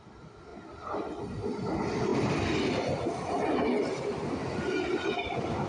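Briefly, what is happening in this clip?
A double-deck electric train passes close along the platform at speed. The noise builds as it approaches, and the carriages' wheels rush past on the rails with some high wheel squeal.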